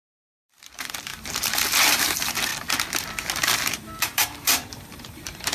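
Sterile surgical packaging crinkling and rustling as it is handled and opened, starting about half a second in, followed by a few sharp clicks near the end.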